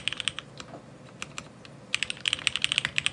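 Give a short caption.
Fast typing on a mechanical keyboard with a ceramic housing.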